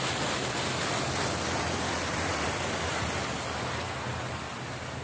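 Water pouring over a small weir into a channel: a steady rushing that fades over the last couple of seconds.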